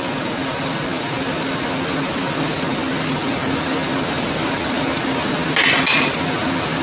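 Chopped chilli and garlic frying in oil in a pan, a steady sizzle over a low hum. About five and a half seconds in come two sharp knocks in quick succession.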